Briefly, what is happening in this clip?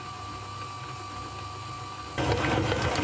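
Stand mixer motor running steadily with its dough hook turning through flour and liquid for pizza dough.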